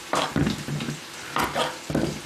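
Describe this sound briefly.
Kitchen knife cutting through courgettes and striking a wooden cutting board: about eight sharp, separate knocks at uneven intervals.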